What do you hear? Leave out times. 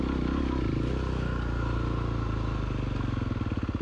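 KTM 250 EXC-F single-cylinder four-stroke enduro bike engine running at low to moderate revs, the pitch repeatedly dropping and picking up again as the throttle is closed and opened on a rocky downhill.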